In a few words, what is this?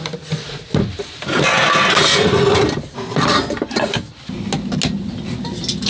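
sink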